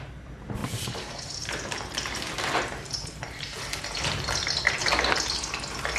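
Frozen potato smileys dropped one by one into hot oil in a kadhai, frying on a high flame. The sizzling starts about half a second in and grows louder as more pieces go in.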